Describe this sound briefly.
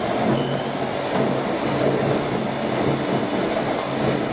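Electric hand mixer running steadily, its beaters churning butter and granulated sugar in a stainless steel bowl as they are creamed together.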